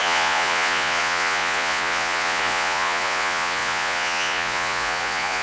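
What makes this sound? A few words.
applause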